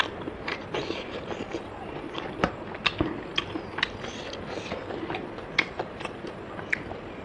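A person chewing a mouthful of rice and pork, with irregular sharp wet clicks and smacks of the mouth several times a second.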